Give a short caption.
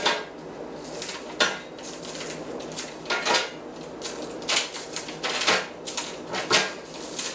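Baked nut crisp of pecans, walnuts and coconut set hard with syrup being broken up by hand.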